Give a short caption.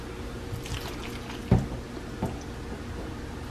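A silicone spatula knocking against a bowl and baking dish while thick chicken pot pie filling is scooped and dropped into a pie-crust-lined dish.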